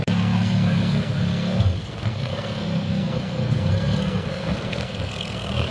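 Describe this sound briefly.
Side-by-side UTV engines revving unevenly as they work through deep mud, the engine note rising and falling.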